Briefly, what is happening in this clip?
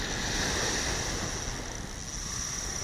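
Surf breaking on the beach, with wind rumbling on the microphone.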